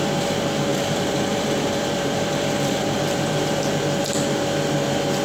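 Steady background hum with a few faint, brief clicks from a person chewing a mouthful of food.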